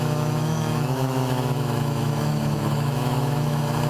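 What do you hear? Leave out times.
Hexacopter's electric motors and propellers whirring from on board, a steady pitched hum that dips and rises again and again as the throttle changes.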